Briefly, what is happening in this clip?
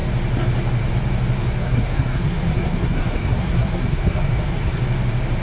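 Steady low machine hum, unchanging throughout.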